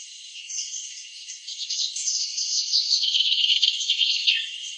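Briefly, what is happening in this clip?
Songbirds singing.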